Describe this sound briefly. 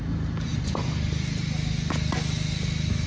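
Tennis rally.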